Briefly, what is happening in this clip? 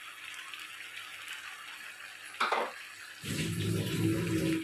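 Water being poured into a pan of chicken and ground masala paste.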